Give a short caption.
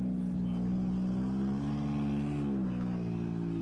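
Rally car engine running with a steady, loud low note.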